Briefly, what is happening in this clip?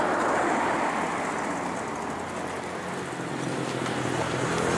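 Street traffic noise from passing vehicles.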